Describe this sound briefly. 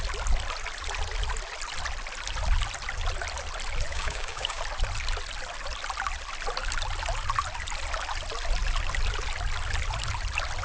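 Shallow stream rushing and splashing over rocks and stones, a steady watery hiss over a low rumble that swells and fades unevenly.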